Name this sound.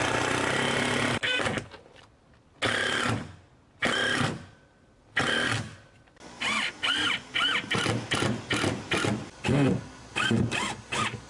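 cordless drill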